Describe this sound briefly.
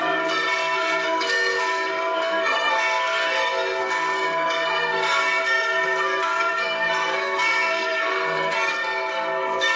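Several swinging bronze church bells ringing together in a continuous peal, heard close up inside the belfry: their strokes overlap and their tones hang on over one another.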